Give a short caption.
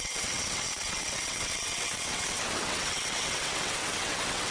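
Zip-line trolley pulley running along the steel cable.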